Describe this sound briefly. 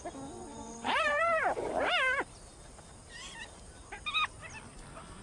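Spotted hyenas calling with short, high-pitched, wavering whines.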